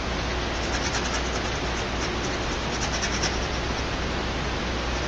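Nylon paintbrush scrubbing acrylic paint onto the painting, a run of faint, quick scratchy strokes about a second and a half to three seconds in, over a steady background hiss.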